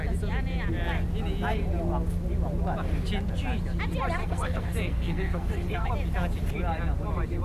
奎璧山地質公園, Penghu County - Tourists
At the beach, Tourists
Zoom H2n MS+XY